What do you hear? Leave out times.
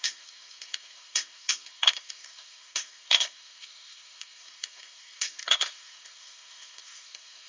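Metal hand tools and parts clinking and tapping against a motorcycle engine's aluminium crankcase as it is dismantled.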